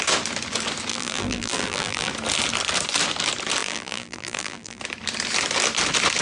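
Takeaway food packaging crinkling and rustling as it is unwrapped and handled, in irregular bursts with a few sharper crackles.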